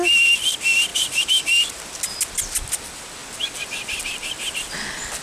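A held, wavering whistle-like note cuts off just after the start. It is followed by short high chirps, a few sharp clicks, and a quick run of chirps about three and a half seconds in.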